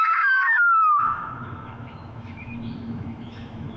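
Mouth-blown coyote howler call used as a locator to make roosted turkey gobblers gobble: wavering yips that end in one falling howl about a second in.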